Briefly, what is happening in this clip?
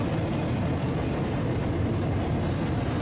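Loaded double-stack freight cars rolling past at close range: a steady, unbroken noise of steel wheels running on the rails.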